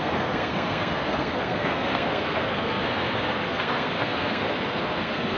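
Muddy floodwater rushing past in a steady, continuous wash of noise.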